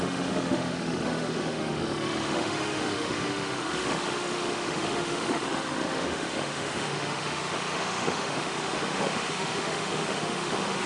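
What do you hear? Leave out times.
Motorcycle engine heard from on board while riding, its pitch rising and falling gently with the throttle, over a steady rush of wind noise.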